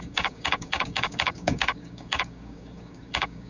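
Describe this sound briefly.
Typing on a computer keyboard.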